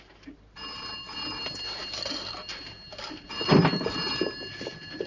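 Desk telephone's bell ringing, starting under a second in, in long rings with a short break a little past halfway. There is a single dull thump at the start of the second ring.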